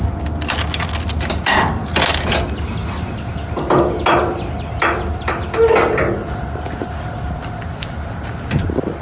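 Car keys jangling and clicking in the trunk lock of a 1967 Chevelle, with a sharp latch clunk a couple of seconds in. Scattered knocks and clicks follow as the trunk lid is opened.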